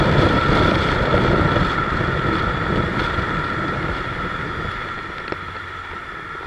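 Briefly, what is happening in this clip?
Motorcycle on the move with wind and engine noise.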